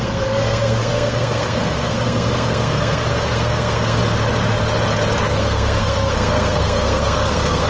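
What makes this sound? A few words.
truck engine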